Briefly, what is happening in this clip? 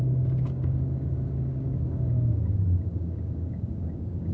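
Car engine and road noise heard from inside the cabin while driving.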